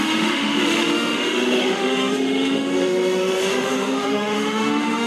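A pack of Legends race cars, each with a Yamaha motorcycle engine, running at speed around an oval. Several engines whine together at different pitches, some rising and falling as the cars pass.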